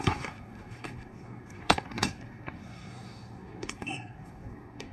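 Thermoelectric cooler's cooling fan motor running with a steady low hum. Clicks and knocks from handling sound over it, the sharpest about two seconds in, and a brief high beep comes about four seconds in.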